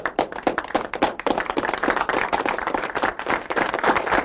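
Applause: many hands clapping, thickening within the first second into a dense, even patter.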